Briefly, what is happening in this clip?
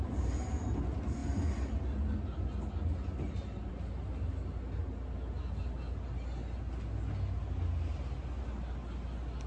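Hong Kong MTR Island Line M-train running through the tunnel.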